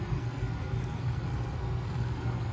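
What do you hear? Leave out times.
Compressor of a commercial water-cooled air-conditioning unit running steadily just after restart: a loud, even, low hum with a few faint steady higher tones over it.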